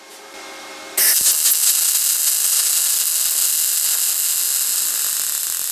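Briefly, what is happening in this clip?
Electric welding arc from a VEVOR MIG-200D3 welder on a small steel T-joint.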